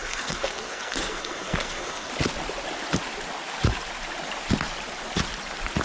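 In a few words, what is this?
footsteps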